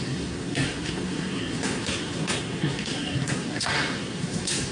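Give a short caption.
Crab leg shells being cracked and snapped apart by hand: a run of irregular sharp cracks and clicks.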